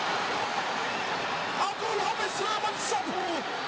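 Football stadium crowd noise in a TV broadcast just after a goal, a steady roar. From about halfway through, excited voices shout over it in short rising and falling cries.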